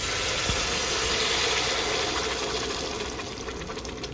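Blended red pipián sauce hitting hot oil in a clay cazuela: a loud sizzle that starts suddenly a moment in, then slowly dies down with scattered crackles as the sauce fries.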